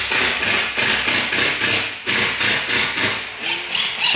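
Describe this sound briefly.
Cordless impact driver hammering screws into a plywood bulkhead, in three runs broken by short pauses.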